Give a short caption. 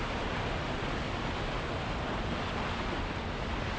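Vehicle driving on a dirt road: a steady, loud rumble of tyres and road noise with no engine note standing out.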